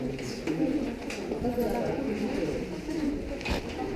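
Several visitors' voices talking at once in a murmur, echoing in a rock cave, with a short sharp knock near the end.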